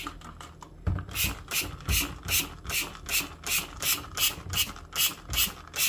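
Trigger spray bottle of household degreaser being pumped over and over, a short hiss of foamy spray two or three times a second, with a brief pause about half a second in. The degreaser is being sprayed onto a disassembled remote control's parts to lift battery sulfate and grime.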